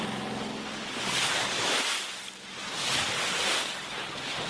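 Sailboat under way: its engine drones steadily for about the first second. Then rushing water along the hull and wind on the microphone swell and fade in several surges.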